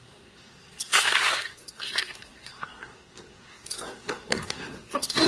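A hooked fish splashing at the surface as it is struck and pulled from the pond, about a second in, followed by scattered knocks and thumps as the fish is landed and handled in the wooden boat.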